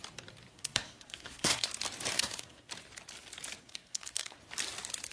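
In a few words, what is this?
plastic bag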